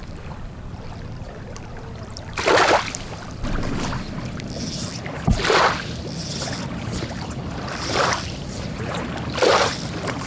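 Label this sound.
water splash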